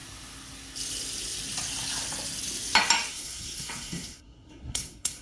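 Tea boiling in a pan, with a steady sizzling hiss that swells about half a second in and rushes louder about two and a half seconds in. It stops short and is followed near the end by five short splashy bursts, about three a second.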